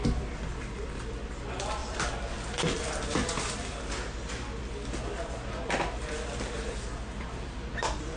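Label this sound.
shrink wrap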